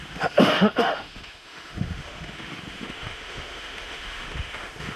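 Wind buffeting the camera microphone: a loud rush of noise about half a second to a second in, then a steady low rumble with irregular low thumps.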